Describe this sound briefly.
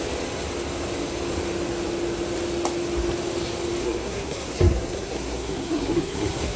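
Cabin noise of an LVS-97K tram under way: a steady hum of the running gear and wheels on the rails.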